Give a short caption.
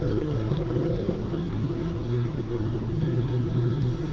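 Steady low hum of an electric motor running.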